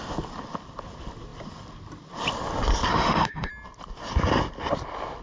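Handling and rustling noises aboard a fishing boat, with two sharp knocks about three seconds in, the second ringing briefly.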